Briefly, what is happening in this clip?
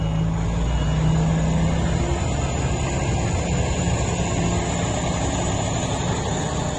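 MAN TGX 26.480 tractor unit's 12.4-litre straight-six diesel running at low speed as the truck drives slowly about.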